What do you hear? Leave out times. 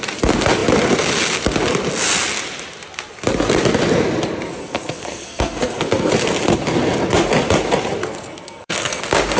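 Mortar fireworks going off in volleys.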